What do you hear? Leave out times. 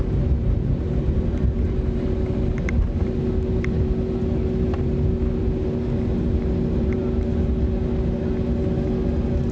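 Cabin noise of an Airbus A320neo rolling on the ground after landing: a steady low rumble with a steady hum of several tones from its Pratt & Whitney PW1100G geared turbofans.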